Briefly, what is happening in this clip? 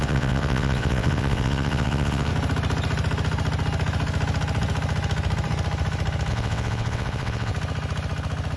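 Kubota RT140 single-cylinder diesel engine on a two-wheel walking tractor, running steadily under load as it pulls a levelling board over tilled soil.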